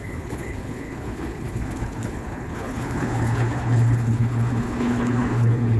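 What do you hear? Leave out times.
Street traffic noise over a steady low engine hum.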